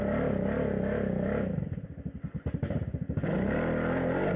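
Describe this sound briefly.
Kawasaki Brute Force 750's V-twin engine running steadily.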